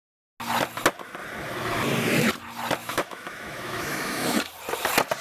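Skateboard wheels rolling on concrete, broken by a series of sharp clacks of the board: tail pops and the deck slapping down on landings. The clacks are loudest about half a second in and near the end. The sound starts abruptly after a brief silence.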